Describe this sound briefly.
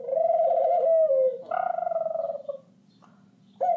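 Pet dove cooing over and over.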